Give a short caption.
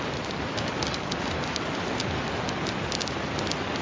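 Flaxseeds dry-roasting in a kadhai, stirred with a metal spatula: a steady rain-like hiss of seeds sliding and rattling in the pan.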